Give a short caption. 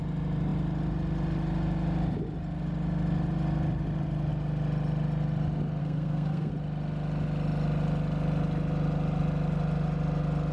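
Kohler diesel engine of a Tower Light VB-9 lighting tower running at a steady, constant speed, driving its generator.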